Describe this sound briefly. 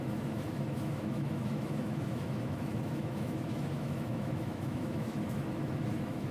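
Steady low mechanical hum with several pitched tones, even in level throughout.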